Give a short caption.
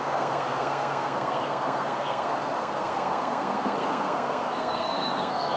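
Outdoor ambience.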